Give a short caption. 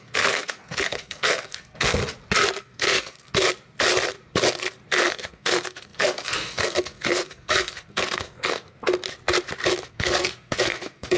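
Oven-dried eggshells being crushed in a plastic container by repeated pounding.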